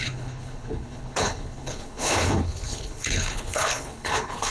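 Small plastic clicks, knocks and rubbing of a wireless optical mouse being handled as its USB receiver is fitted into the slot under the battery cover: a sharp click about one and a half seconds in, a short scraping rub, then a run of small clicks near the end.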